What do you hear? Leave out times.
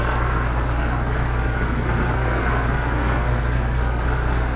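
Heavy rain pouring steadily over a constant low hum.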